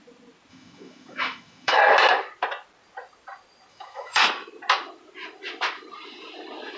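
Clicks and knocks as a portable butane cassette stove is handled. The loudest is a sharp click of its control knob about four seconds in, followed by a faint steady hiss and a few softer clicks.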